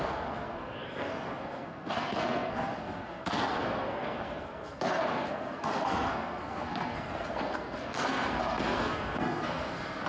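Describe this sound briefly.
Padel rally.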